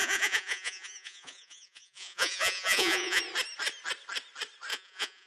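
Laughter in a rapid string of short bursts, dipping about two seconds in and louder again soon after.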